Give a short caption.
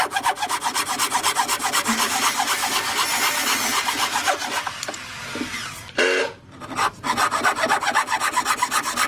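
Hand frame saw cutting across a clamped stack of wooden boards.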